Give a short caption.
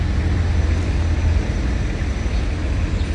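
City street ambience: a steady low rumble with an even background hiss and no distinct events.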